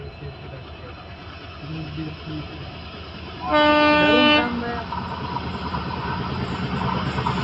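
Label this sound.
passing train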